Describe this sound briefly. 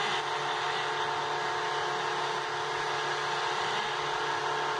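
Engine of a 70-ton mobile crane running steadily under load as the crane makes a lift: a constant drone with several held tones that does not change.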